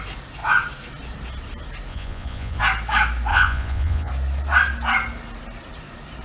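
Dog giving about seven short yips and barks in quick groups while lying on its back being petted: two near the start, three close together about three seconds in, and two more about five seconds in.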